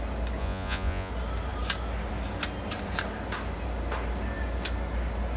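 Sharp, short clicks at irregular intervals, about six in all, over a steady low hum.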